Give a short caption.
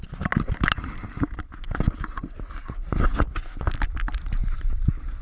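Hands handling a GoPro action camera on its mount: a quick irregular run of knocks, taps and clicks against the housing, over a steady low rumble.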